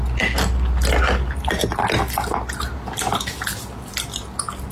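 Close-miked chewing of raw oyster: irregular mouth clicks and smacks, thinning out after about three seconds.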